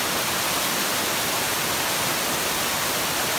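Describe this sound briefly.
River rapids rushing over and around boulders, a steady, unbroken sound of whitewater.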